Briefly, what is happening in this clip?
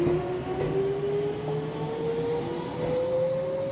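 Jomo Electric Railway train, an ex-Keio Inokashira Line car heard from inside the cabin, pulling away and accelerating. The traction motors' whine rises steadily in pitch and levels off as the train reaches speed, with the wheels clacking over rail joints.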